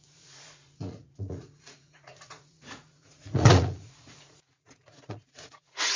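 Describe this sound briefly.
A few knocks.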